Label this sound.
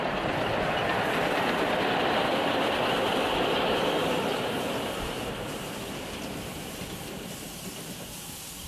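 steam locomotive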